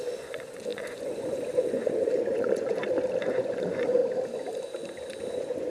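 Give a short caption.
Underwater sound through a dive camera's housing.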